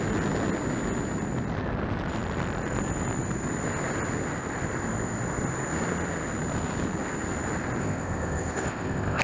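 Radio-controlled scale Wilga model plane in flight, heard from a camera mounted on it: steady rushing of wind and propeller noise with a thin high whine. Near the end a sharp knock as it comes down in the grass, and the rushing cuts off.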